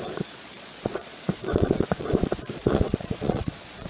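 Muffled rubbing and knocking of clothing against a body-worn action camera's microphone, in irregular bursts that come thick and fast in the second half.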